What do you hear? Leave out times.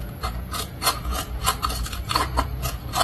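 Scissors snipping small trims off the cut rim of a plastic soda bottle: a series of faint, irregular clicks.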